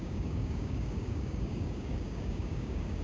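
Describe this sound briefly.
Tiber river water rushing through rapids and over a low weir: a steady, full rush of white water.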